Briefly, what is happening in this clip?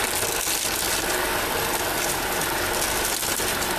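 Steady hiss and hum of a single-burner camping gas stove heating a small frying pan of frozen takoyaki.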